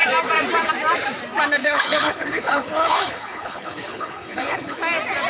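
People talking over one another: overlapping voices in casual chatter, with no other sound standing out.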